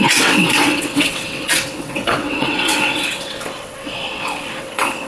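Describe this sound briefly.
Close-up chewing and wet mouth sounds of someone eating fried flounder, broken by a few sharp clicks.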